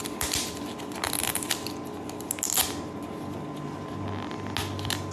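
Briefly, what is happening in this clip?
Printed plastic wrapper being picked at and peeled off a Miniverse toy capsule ball, crinkling and tearing in short, irregular bursts with small clicks between them.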